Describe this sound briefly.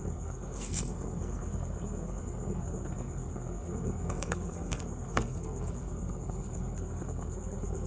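Rabbits chewing hay and fresh green stems close to the microphone: rapid, continuous crunching and nibbling, with a few sharper snaps.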